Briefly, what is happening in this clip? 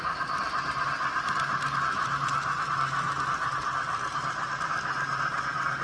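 N-scale model trains running on the layout track, a steady whir of small wheels and motors with a faint low hum underneath.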